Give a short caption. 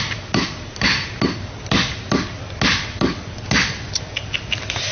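Hammer blows knocking a wooden stake into the ground.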